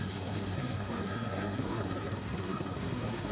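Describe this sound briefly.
Eurocopter AS350 helicopter heard from inside the cabin: the Turbomeca Arriel turboshaft's whine and the main rotor's steady beat, a loud, steady drone with a deep hum and several high steady tones.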